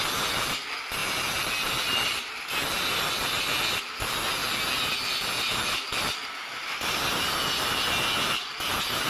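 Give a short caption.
Handheld angle grinder grinding the welded iron bars of a window grill: a steady harsh metal-grinding whine.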